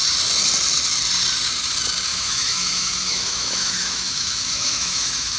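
Small DC drive motors of a KIPR Link line-following robot whirring steadily with a high hiss, with faint low hums coming and going as it drives along the line.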